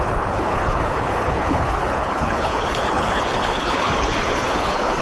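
Steady rush of a fast, shallow river current around a boat, with wind rumbling on the microphone.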